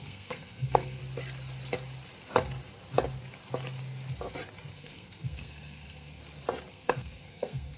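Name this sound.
wok stir-frying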